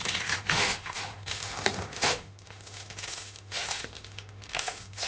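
A hand squeezing and pulling apart a tub of homemade glue slime, making irregular crackling, sticky tearing and squelching sounds. The slime is still very sticky and under-activated, with a dried skin on top.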